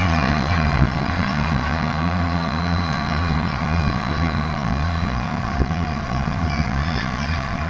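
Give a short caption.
A vehicle engine running steadily with a low hum and rattle, without changing pace.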